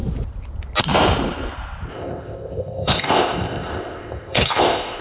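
Three shots from a 1911-pattern pistol chambered in .22 Long Rifle, about a half, two and a half and four seconds in, each trailing off in a short echo.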